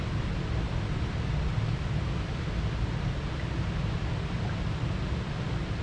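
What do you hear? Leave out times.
Steady rushing of river water, with a deep low rumble underneath and no changes.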